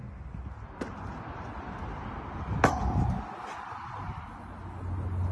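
A basketball striking a steel hoop ringed with sharpened nails: a light knock about half a second in, then a sharp clang about two and a half seconds in that rings briefly. Low wind rumble on the microphone rises near the end.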